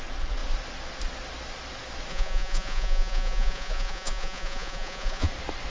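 A few faint, sparse computer mouse clicks, about four over the stretch, as the software is operated, over a low, uneven microphone rumble.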